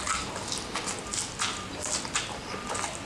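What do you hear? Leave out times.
Close-miked eating of fried chicken.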